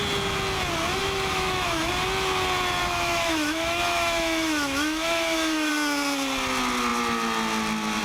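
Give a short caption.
Onboard sound of a Triumph Daytona 675's three-cylinder engine on a wet track, under a constant rush of wind.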